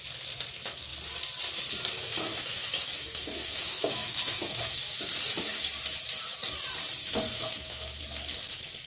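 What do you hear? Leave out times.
Matumbo (beef tripe) sizzling as it dry-fries in a pan. A steady hiss is dotted with many small crackles and the scrape and tap of a wooden spoon stirring it.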